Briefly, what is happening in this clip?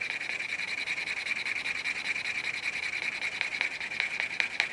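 Wooden edge burnisher rubbed rapidly back and forth along the water-dampened edge of vegetable-tanned leather, a fast scratchy friction sound.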